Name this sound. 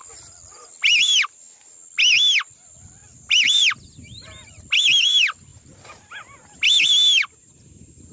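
duck call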